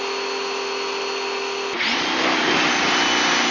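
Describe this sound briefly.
Briggs & Stratton S1800 electric pressure washer's motor and pump running with a steady whine.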